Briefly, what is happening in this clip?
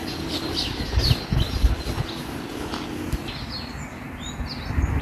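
Small birds chirping: many short, high calls scattered throughout, over a low outdoor rumble with a few soft low thumps.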